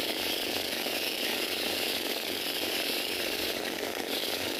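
A Lego Technic electric motor and its plastic gear train whir steadily as the radio-controlled tricycle drives. A few sharp clicks come about four seconds in.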